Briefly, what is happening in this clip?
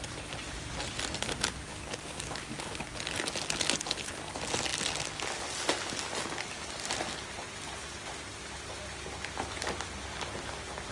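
Steady patter of rain, with a few sharp clicks scattered through it.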